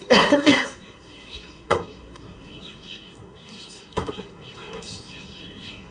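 A person coughing twice in quick succession about half a second in, with a hoarse, sore throat; a few sharp knocks follow, and faint bird chirps sound in the background.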